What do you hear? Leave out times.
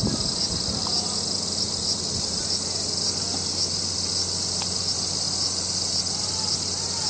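Steady, dense, high-pitched chorus of summer cicadas.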